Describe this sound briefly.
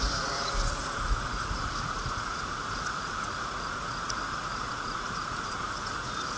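Bumblebee buzzing as it flies close to the microphone.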